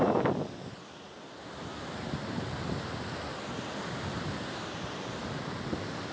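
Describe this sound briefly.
Surf breaking and washing up a sandy beach, a steady hiss of waves.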